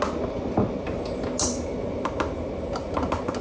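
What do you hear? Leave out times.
Coffee beans rattling and clicking as they are scooped and poured.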